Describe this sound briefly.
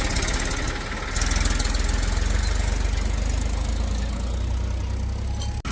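Diesel engines of a JCB backhoe loader and farm tractors running, the level rising and falling as the machines work.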